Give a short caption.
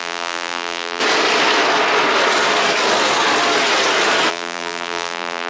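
A field of NASCAR stock cars racing, their V8 engines blending into one steady, loud drone.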